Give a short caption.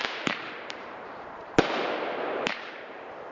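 A 16-shot consumer fireworks cake (Fast and Furious) firing its shots in sequence.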